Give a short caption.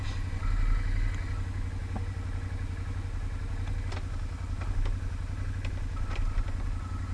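Can-Am ATV engine idling steadily with a few light clicks.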